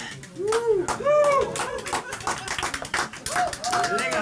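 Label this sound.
audience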